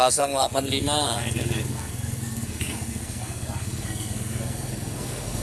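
An engine running steadily nearby, a continuous low hum. A person's voice speaks briefly near the start.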